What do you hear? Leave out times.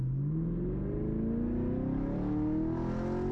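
Naturally aspirated 6.2-litre V8 of a sixth-generation Camaro SS through a Corsa Extreme cat-back exhaust, accelerating hard.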